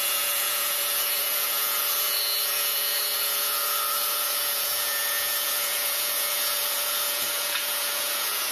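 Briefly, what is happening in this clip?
SKIL corded circular saw running through a cut in a wooden board, with a vacuum hose on its dust port drawing off the sawdust.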